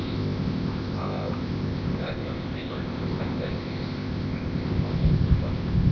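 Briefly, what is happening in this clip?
Urban ambience held by a steady low hum from an idling engine.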